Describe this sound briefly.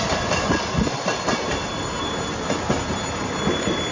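Train wheels running on the rails, heard from aboard a moving train, the natural wheel noise.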